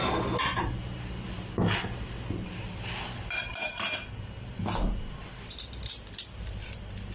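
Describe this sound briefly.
Scattered clinks and taps of kitchenware on a ceramic baking dish: a plate and a metal spoon knocking against the dish as spices are tipped in. There are short clusters of clicks.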